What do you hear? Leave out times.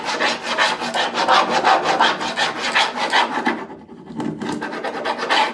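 A rub-on furniture transfer being rubbed down through its plastic backing sheet onto a painted wooden bench panel.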